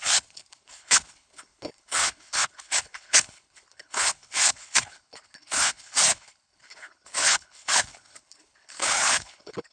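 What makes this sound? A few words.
scraping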